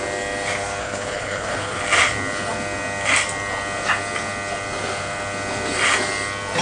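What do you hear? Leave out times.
Corded electric hair clippers buzzing steadily and faintly as they trim a beard and the hair at the neck.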